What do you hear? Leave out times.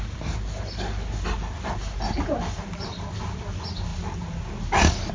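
Leonberger dog panting softly.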